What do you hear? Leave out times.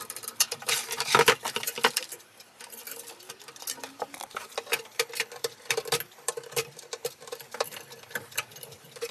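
Screwdriver and small screws working on a steel computer case: scattered clicks, scrapes and rattles.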